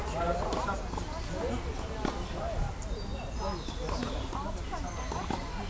lawn-tennis - Köln, lawn-tennis
several courts at "Tennis Club Lese Grün-Weiß" Cologne, evening, may 29, 2008. - project: "hasenbrot - a private sound diary"